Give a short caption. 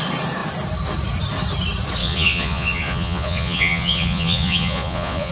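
Outdoor birdsong: many short chirps and brief whistled notes from birds, scattered irregularly, over a steady high-pitched insect drone.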